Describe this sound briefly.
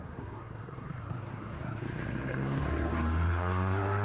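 Suzuki Gixxer's single-cylinder engine running through a replica Akrapovic aftermarket exhaust while riding, its exhaust note climbing in pitch as it accelerates several times.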